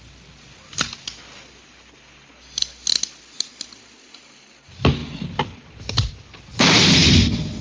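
A .38 caliber revolver is test-fired into a ballistics box: a few scattered clicks and knocks of handling, then one loud shot about six and a half seconds in that dies away over about a second.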